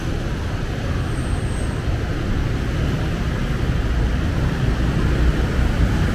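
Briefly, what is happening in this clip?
Steady street traffic noise: a continuous din of passing motor vehicles.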